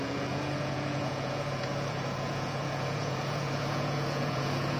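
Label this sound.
truck engine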